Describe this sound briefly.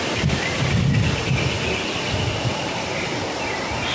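Forest ambience: a steady background of insects.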